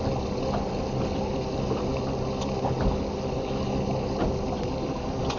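Boat motor running steadily while trolling, with a couple of light knocks about halfway and near the end.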